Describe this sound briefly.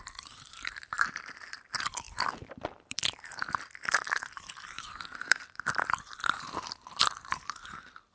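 Close-miked chewing of berry gummy candies coated in sugar beads: wet, sticky mouth sounds with many small crunches.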